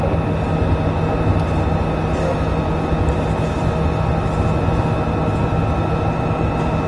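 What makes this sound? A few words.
rocket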